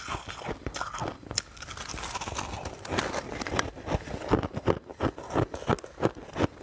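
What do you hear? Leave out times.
Close-miked crunching and chewing of powdery freezer frost, a dense run of crisp crackles from the mouth, with a spoon scraping and scooping frost from a steel bowl.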